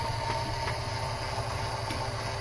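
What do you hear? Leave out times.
Homemade single-piston oil pump running steadily on a mini lathe.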